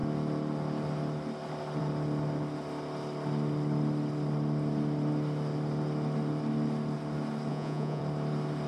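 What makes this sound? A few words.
boat engine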